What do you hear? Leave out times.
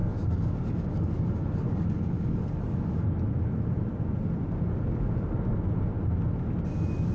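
Detailing brush scrubbing snow foam along a car's window trim and rubber seals: a continuous rubbing sound over a steady low rumble.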